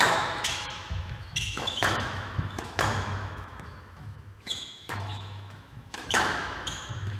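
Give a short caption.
Squash rally: the ball is struck by the rackets and smacks off the walls of a glass-backed court in a hall.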